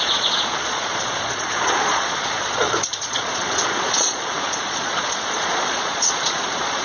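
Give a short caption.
Steady rain falling on leaves and ground, with scattered drips.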